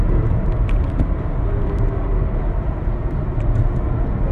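Steady low rumble of road and engine noise heard inside a moving road vehicle's cabin, with a few faint clicks.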